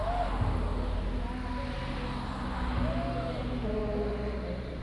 小墾丁度假村, 滿州鄉屏東縣 - Shop by the highway
Bird cry, Traffic sound, Shop by the highway, Karaoke, Dog barking
Pingtung County, Taiwan, 2 April